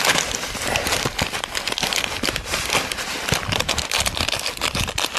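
Hands rummaging through a hiking backpack: irregular rustling of pack fabric and gear, with crinkling of snack packaging.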